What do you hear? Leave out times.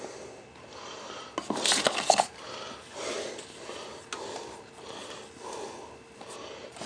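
Handling noise from unpacking small microphone accessories: scattered clicks and light knocks as parts are picked up and set down, with paper and plastic rustling.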